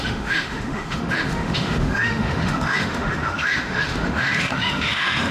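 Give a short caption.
Geese honking repeatedly.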